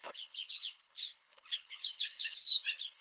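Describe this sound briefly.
Small aviary finches and waxbills chirping and calling over one another.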